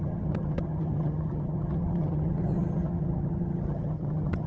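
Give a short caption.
Honda Gold Wing GL1500's flat-six engine running steadily at highway cruising speed, an even drone mixed with wind and road noise. A few faint clicks.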